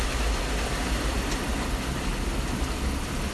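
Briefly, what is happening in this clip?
Jeep Wrangler Unlimited (JKU) driving, heard from inside the cabin: a steady low engine and road rumble.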